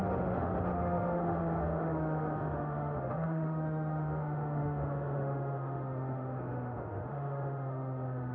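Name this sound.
motorcycle engine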